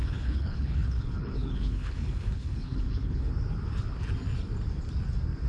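A steady low rumble, with faint short bird chirps now and then and one clearer chirp near the end.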